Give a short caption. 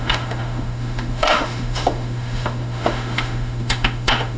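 Plastic wiring cover panel in a refrigerator's ice maker compartment being slid and pressed into place.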